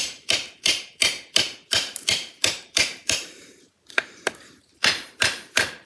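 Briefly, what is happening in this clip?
A handle-less Spyderco HIC ceramic Mule Team blade chopping into hard wood.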